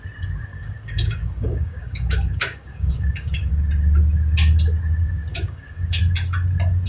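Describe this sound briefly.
Sharp, irregular metallic clicks of a wrench working on the air-line fittings of a trailer brake relay valve as they are tightened.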